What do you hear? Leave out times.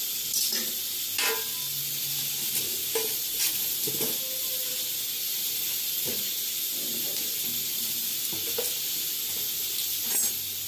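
Ashkaliya cakes sizzling in the hollows of an iron mould pan, with sharp clicks and scrapes of a metal knife against the pan as they are prised out.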